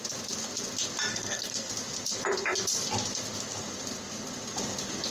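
Okra frying in hot mustard oil in a kadai, sizzling steadily with a fine crackle. A couple of brief knocks come about two and a half seconds in.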